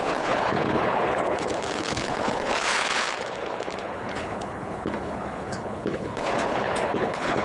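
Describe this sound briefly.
A ZENA Kracherblitz firework battery firing shot after shot. Sharp reports come at irregular spacing over a continuous crackling hiss.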